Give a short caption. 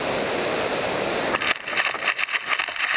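Onboard-camera sound of an electric RC plane in flight: steady loud wind rush with a faint motor whine that wavers in pitch.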